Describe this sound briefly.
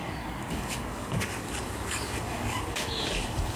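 Outdoor background.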